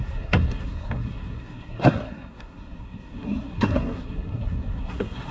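Fishing boat at sea: a steady low engine drone with a run of sharp knocks, about two a second at first, then a few scattered ones.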